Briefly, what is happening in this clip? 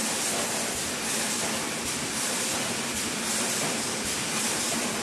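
TJK wire mesh welding machine for 5–12 mm construction mesh running, a steady hiss with a dense, rapid mechanical clatter.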